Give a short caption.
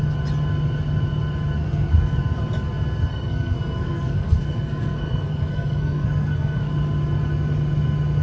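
Airliner cabin noise while taxiing.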